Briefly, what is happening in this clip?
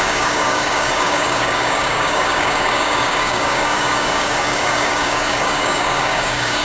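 Handheld dryer blowing steadily with a low hum, drying wet watercolour paint.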